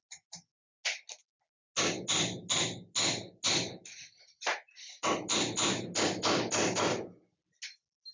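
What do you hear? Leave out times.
Hammer blows on a driver tube, seating a slip ring onto a Bosch alternator rotor shaft. About ten light taps come first.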